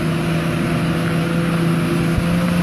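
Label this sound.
4x4 engine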